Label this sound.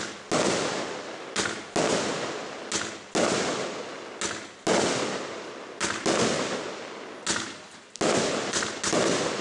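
fireworks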